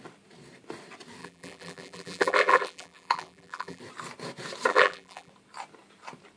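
Kitchen knives cutting cucumber and carrot on a plastic chopping board: a run of short taps and scrapes. Two brief pitched sounds come in, about two and a half seconds in (the loudest) and again about four and a half seconds in.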